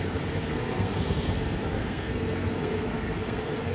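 Jet airliner engines running at taxi power: a steady rumble with a constant droning hum over an even hiss.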